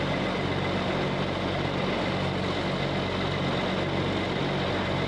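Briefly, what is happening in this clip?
Emergency vehicles idling on a highway shoulder, their engines running steadily with passing traffic.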